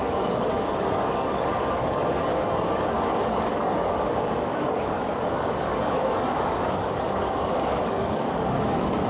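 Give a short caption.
Steady, loud din of a crowded city crossing in heavy rain: the hiss of rain mixed with many voices and traffic, with no single event standing out.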